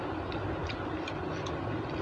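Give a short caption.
Eating by hand.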